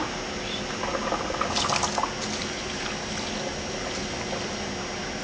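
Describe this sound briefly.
Water poured from a plastic cup into a foam box of granular incubation substrate, trickling and splashing in a few short pours over a faint steady hum.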